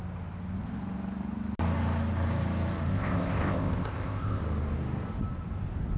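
A motor vehicle engine idling steadily, a low even hum, with a brief break and click about two seconds in.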